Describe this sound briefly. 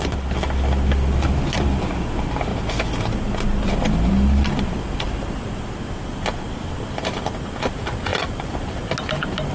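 Origami paper being folded and creased by hand: irregular crisp clicks, taps and crackles as the paper is pressed and flattened.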